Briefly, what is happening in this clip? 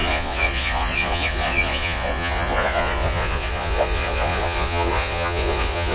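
A pair of bullocks and a wooden plough wading through a flooded paddy, with the wet mud and water sloshing and splashing.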